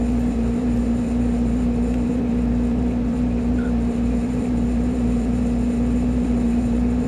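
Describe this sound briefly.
A steady machine hum with a constant low tone and a rumble beneath it, unchanging throughout.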